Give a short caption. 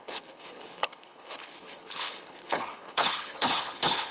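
Hammer driving nails into wooden fence poles.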